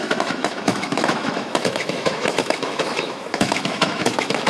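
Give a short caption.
Aerial fireworks going off.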